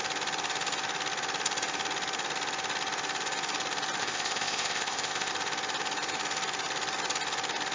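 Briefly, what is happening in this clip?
A steady, unchanging machine-like whirr: an even hiss with a constant high hum running through it and no rhythm changes.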